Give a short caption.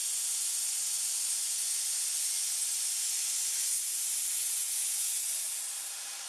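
Plasma cutting torch of a portable CNC plasma cutter hissing steadily as it cuts steel.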